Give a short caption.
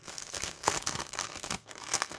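Clear plastic packaging crinkling as it is handled and unwrapped from a rolled diamond painting canvas: a dense, continuous crackle with a few brief pauses.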